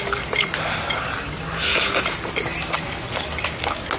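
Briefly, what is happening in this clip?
A person biting into and chewing a crispy fried chicken drumstick, with scattered sharp clicks and smacks of the mouth.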